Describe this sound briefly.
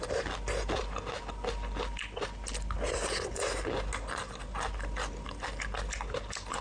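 Close-miked crunching and chewing of crisp raw cucumber and vegetable salad.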